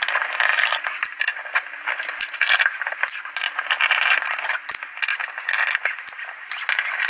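A screwdriver undoing the small screws that hold a circuit board in a metal housing: irregular clicking and scraping as the bit turns in the screw heads.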